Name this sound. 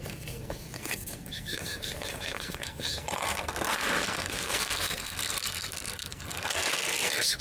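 cat food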